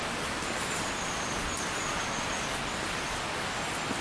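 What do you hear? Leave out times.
Steady, even rushing woodland background.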